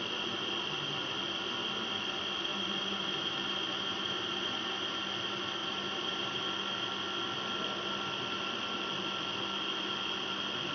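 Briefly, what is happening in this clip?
Pin-on-disc tribometer running a wear test, its disc spinning against the loaded pin: a steady whirring noise with a high whine held throughout.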